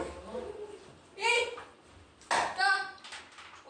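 Two short high-pitched voice sounds, with a single sharp tap between them.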